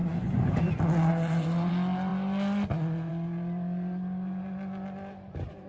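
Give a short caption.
Rally car engine accelerating hard.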